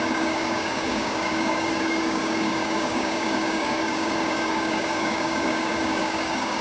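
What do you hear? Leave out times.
Handheld hair dryer blowing steadily: a constant rush of air over a steady motor hum.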